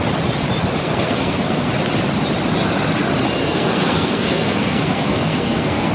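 Wind blowing across the microphone: a steady, low, rushing rumble.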